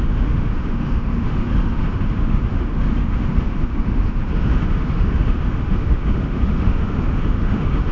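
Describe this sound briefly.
A large Scrambler motorcycle being ridden on the road: its engine runs steadily under a constant low rush of wind over the microphone.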